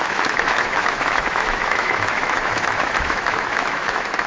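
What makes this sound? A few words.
applause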